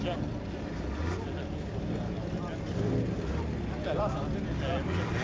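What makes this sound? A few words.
car engine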